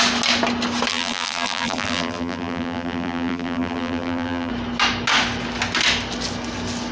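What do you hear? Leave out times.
Disposable aluminium foil pan crinkling and scraping against a wire oven rack.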